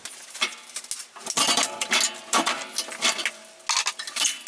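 A string of irregular sharp clicks and knocks with a faint metallic ring, as a wooden stretcher bar is handled and worked in a manual framing mitre saw. The knocks come thicker and louder from about halfway through.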